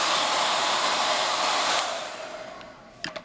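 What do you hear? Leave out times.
JMW MA6001A hair dryer blowing steadily on its weak setting: an even rush of air with a faint motor whine.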